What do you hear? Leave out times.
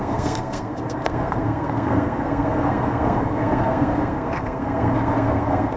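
Car driving along a road: a steady mix of engine and tyre noise.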